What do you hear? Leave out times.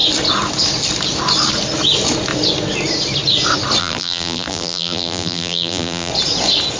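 Small birds chirping over and over, mixed with short, crisp tearing clicks of a cow cropping grass close by.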